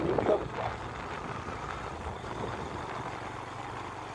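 Steady engine and road noise of a moving vehicle, a low even rumble.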